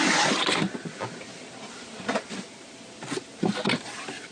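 Cardboard laptop box and its inner packaging being handled: a rustling scrape at the start that ends in a sharp knock, then quiet with a few scattered knocks, the loudest about four seconds in.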